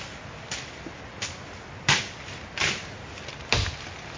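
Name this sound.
wood chopping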